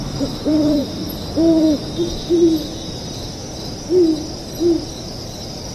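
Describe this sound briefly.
An owl hooting.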